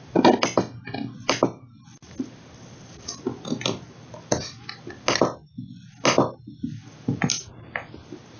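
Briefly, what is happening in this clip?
Computer mouse clicks and keyboard keystrokes.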